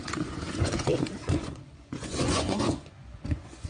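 Cardboard shipping box being opened by hand: flaps and packaging scraping and rustling, with a knock about one and a half seconds in.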